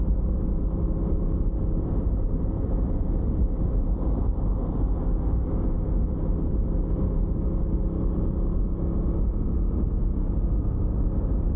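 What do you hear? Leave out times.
Suzuki GSX-8R's 776 cc parallel-twin engine running at a fairly steady cruising pace, with heavy low wind rush, as heard from a microphone inside the rider's backpack.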